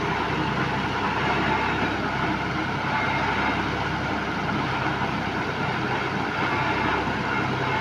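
An engine running steadily, an even drone with no change in speed.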